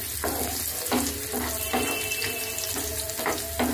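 Wooden spatula stirring chopped dry fruits frying in ghee in a non-stick pan: faint scrapes and taps about twice a second over a light sizzle.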